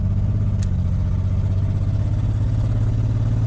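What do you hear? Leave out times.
Straight-piped exhaust of a 1989 Jeep Cherokee, heard from inside the cab while driving.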